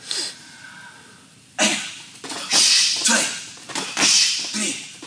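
Punches and kicks smacking into a handheld kick shield: a quick series of about six or seven sharp slaps beginning about two seconds in, the loudest near the middle.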